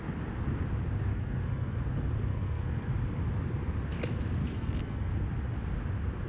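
Steady low outdoor rumble, with a small splash about four seconds in as a released crappie drops back into the water.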